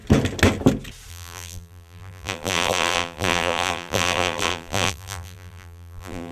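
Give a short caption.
Photocopier at work: a few sharp clunks and clicks.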